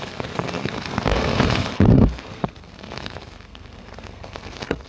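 Old worn-film soundtrack noise: hiss and crackle with scattered pops, and a heavier thump a little over one and a half seconds in, after which the hiss falls to a fainter crackle.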